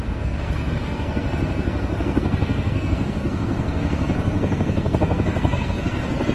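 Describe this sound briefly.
Formation of helicopters led by a CH-47 Chinook tandem-rotor helicopter flying overhead, the rotor blades beating in a steady, rapid throb.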